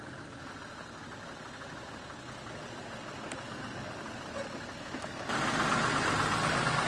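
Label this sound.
car engine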